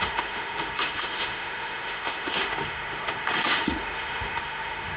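A cassette being loaded into a Philips N2533 cassette deck: a run of short plastic clicks and knocks as the tape goes into the holder, the loudest pair about three seconds in as the cassette door is pushed shut.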